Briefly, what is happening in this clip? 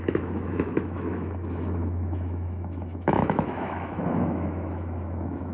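Fireworks going off.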